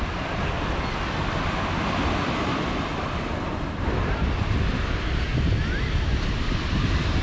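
Sea surf breaking and washing ashore in big waves, with wind rumbling on the microphone; it swells a little louder about halfway through.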